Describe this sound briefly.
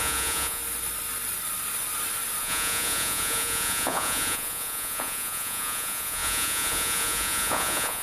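Large sawmill band saw cutting a big meranti log.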